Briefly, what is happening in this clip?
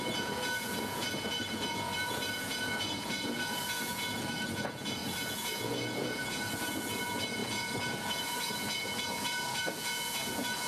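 Steam hissing steadily in the cab of a steam locomotive, ex-Pennsylvania Railroad 643, as it rolls, with a steady high-pitched whine over the hiss.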